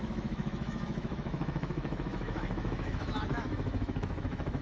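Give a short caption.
Loud, steady street noise of vehicle engines running.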